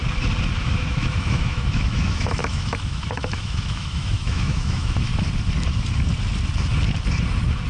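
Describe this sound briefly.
Wind buffeting the microphone of a mountain bike's camera as the bike rolls along a gravel track, with tyre noise on the loose surface.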